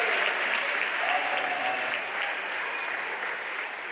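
Crowd applauding: many hands clapping at once, with a few voices mixed in, fading gradually.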